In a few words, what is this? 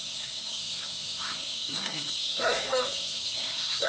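dog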